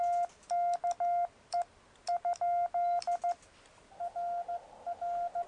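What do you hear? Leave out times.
Morse code (CW) from a Xiegu X-6100 transceiver: a steady single-pitch beep keyed on and off in dits and dahs.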